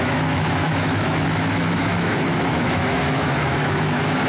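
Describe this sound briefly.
Race car engines running loud and continuous, their pitch rising and falling in waves as the cars speed up and slow down.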